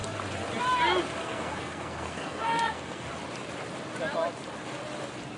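Steady splashing of water polo players swimming and struggling in a pool, with wind on the microphone. Short shouts from players or spectators rise over it three times, about a half, two and a half and four seconds in.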